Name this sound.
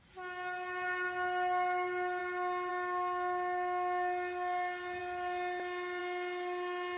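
conch shell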